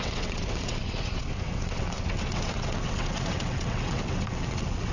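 Wind-driven rain and hail hitting a car, heard from inside the cabin: a steady rush with scattered sharp ticks of hailstones striking the body and glass, over a steady low rumble.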